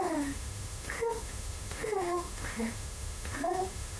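A kitten mewing in about five short cries, each under a second, most falling in pitch and the last rising. The kitten is arched and puffed up with fear.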